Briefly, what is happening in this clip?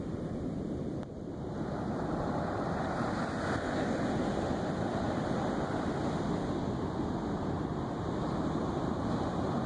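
Ocean surf breaking and washing up a sandy beach: a steady rush of water that swells and eases as each wave comes in.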